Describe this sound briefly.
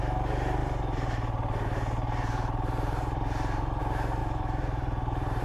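Motorcycle engine running steadily under load while the bike is ridden through loose sand.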